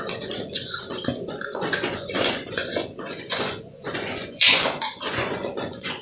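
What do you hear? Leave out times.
A person eating es buah (Indonesian iced fruit cocktail): faint slurping and chewing, with a metal spoon clicking sharply against the bowl several times.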